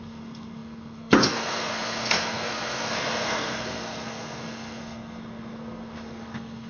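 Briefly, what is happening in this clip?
A brazing torch being lit.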